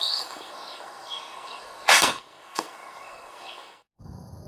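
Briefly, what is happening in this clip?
A 150-pound crossbow shot at a stab-proof vest panel on a foam target.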